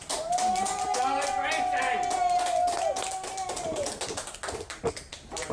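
A small group of people clapping, with a voice giving one long drawn-out whoop that is held for about three seconds and then falls away.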